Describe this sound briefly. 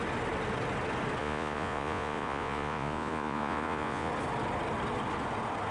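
Scania articulated truck's diesel engine running steadily at low revs as the tractor unit and its flatbed trailer move slowly past.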